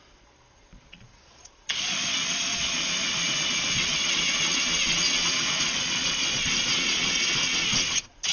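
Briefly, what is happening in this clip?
Cordless drill running a step bit to enlarge a hole in an aluminum engine valve cover. A few short bursts come first.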